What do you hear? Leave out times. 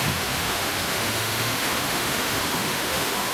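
Heavy rain pouring down together with floodwater rushing along a flooded street: a loud, steady hiss.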